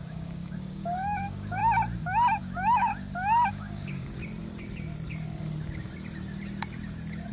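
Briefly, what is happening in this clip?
Baby macaques calling.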